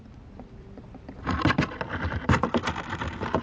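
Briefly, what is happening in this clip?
Male wolf spider's courtship drumming on a dry leaf, picked up by a laser vibrometer and played as sound.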